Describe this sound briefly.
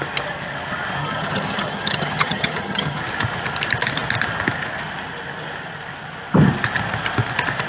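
Arena crowd cheering and clapping, with clusters of sharp irregular claps over a steady background din.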